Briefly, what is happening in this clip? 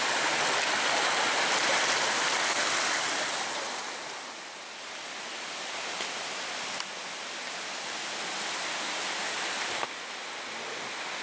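Small mountain stream rushing and splashing over rocks in a little cascade, a loud steady hiss of water.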